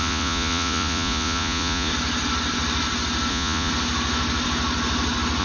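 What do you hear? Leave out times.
Sawmill band saw running steadily, a constant machine hum with a steady tone, as wooden slabs are fed through the blade.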